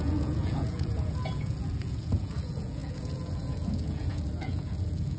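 Eggs sizzling as they fry in small cast-iron bowls over a charcoal fire, a steady frying hiss. A single sharp knock sounds about two and a half seconds in.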